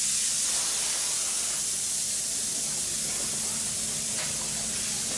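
A steady hiss over a constant low hum, with a faint knock about four and a half seconds in.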